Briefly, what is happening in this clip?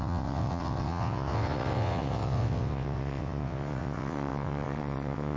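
Steady low engine drone with a rumbling background.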